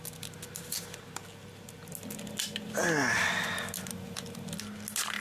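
Scattered small, sharp clicks and cracks of ABS 3D-print support material being picked and snapped off a printed part by hand. A short falling voice-like sound comes about two and a half seconds in.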